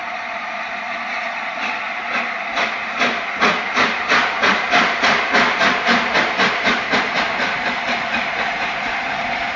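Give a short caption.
Three-cylinder A4 Pacific steam locomotive 60007 Sir Nigel Gresley approaching under a steady hiss of steam.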